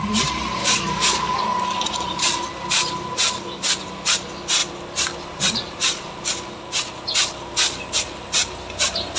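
Hand trigger spray bottle pumped over and over, about two short spray hisses a second. It is misting a homemade pesticide of boiled shallot and garlic skins onto broccoli plants.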